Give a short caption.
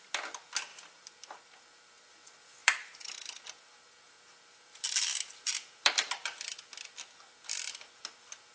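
Hand ratchet clicking in short irregular runs, with light metal clinks, as a 19 mm cut-out socket turns the nuts of the injector fuel lines loose.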